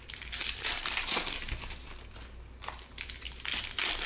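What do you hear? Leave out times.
Foil wrappers of 2020 Panini Chronicles baseball card packs crinkling and tearing as they are opened by hand, in repeated bursts, over a faint steady low hum.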